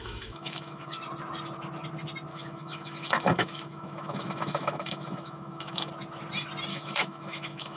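Small foam paint roller rolling over a speaker cabinet, with a faint steady hum underneath. Sharp clicks and knocks break in: two close together about three seconds in, a single louder one a few seconds later, and a smaller one near the end.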